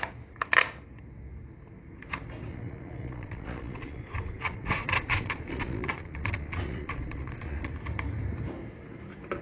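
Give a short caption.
Irregular small clicks and taps of hands working a Honda CD 70's headlight shell and wiring, pushing bullet connectors and handling wires.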